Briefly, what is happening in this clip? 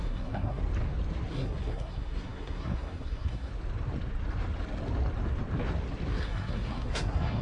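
Wind buffeting the microphone on an open boat at sea, a steady low rumble.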